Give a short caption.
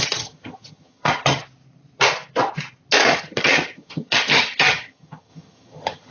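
Metal trading-card tin and its lid being opened and handled: a quick run of sharp clicks, taps and clunks.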